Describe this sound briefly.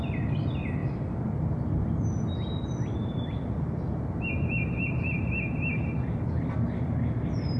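Birds calling over a steady low outdoor rumble.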